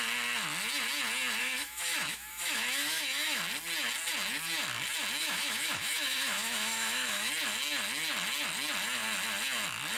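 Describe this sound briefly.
Helix electric eraser running against airbrushed paper, erasing a shadow; its small motor whines with a pitch that wavers as it is pressed and moved.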